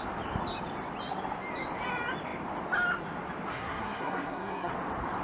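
Birds chirping and calling: a few short high chirps in the first second and a half, then a longer call about two seconds in, over a steady rushing background.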